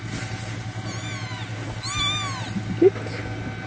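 Munchkin kitten mewing twice, thin high-pitched mews that rise and fall, the second longer and louder than the first; a short low bump follows near the end.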